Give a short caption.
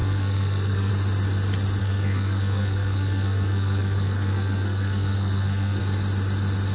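1960s–70s tractor engine running at a steady speed, powering a forage wagon's unloading gear as it discharges chopped corn silage. A loud, unchanging low drone.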